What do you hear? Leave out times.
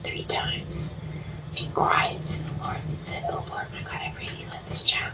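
Whispered speech, with crisp hissing s-sounds: a person reading aloud in a whisper.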